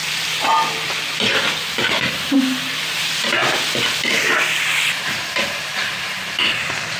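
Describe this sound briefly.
Shelled mussels sizzling steadily as they fry in a nonstick pan.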